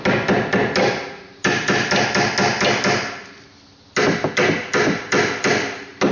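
Hammer repeatedly striking a rusted steel brake line fitting at its bracket, quick ringing metal-on-metal blows about four a second, to shock it loose from the rust. The strikes come in runs, with a short lull a little past halfway.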